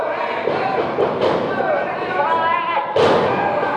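A wrestler's body slamming onto the wrestling-ring mat, one loud thud about three seconds in, with voices shouting around it.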